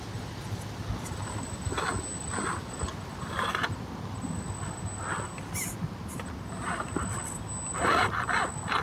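Scale RC rock crawler (Vaterra Ascender chassis on SCX10 axles) creeping over rock. Its small electric drivetrain gives a thin high whine that comes and goes, while the tyres and chassis scrape and knock against the stone in irregular bursts. The bursts grow busier about eight seconds in.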